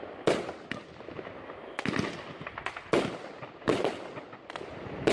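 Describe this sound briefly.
A 25-shot, 25 mm fireworks cake (Extreme Fireworks Cobra) firing.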